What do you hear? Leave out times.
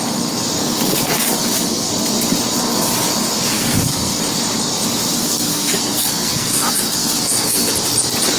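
A steady chorus of insects, crickets or similar, chirring in the background.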